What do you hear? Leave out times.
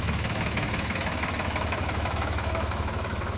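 Sonalika DI 47 RX tractor's diesel engine running steadily while its hydraulic ram tips the trailer body to unload.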